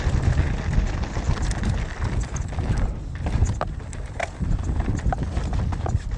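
Mountain bike riding down a dirt trail: tyres rumbling over the ground, with a run of sharp knocks and rattles from the bike as it goes over bumps.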